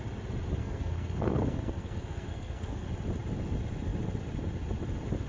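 Small underbone motorcycle engine running as the bike rides along, a steady low rumble with a brief louder swell about one and a half seconds in.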